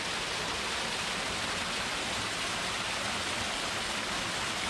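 Small waterfall pouring over rocks into a pool: a steady, even rush of falling and splashing water.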